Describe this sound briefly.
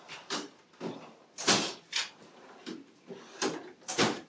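Drawers of a bedside supply cart being pulled open and pushed shut as supplies are searched: after a quiet start, a string of sharp knocks and bangs.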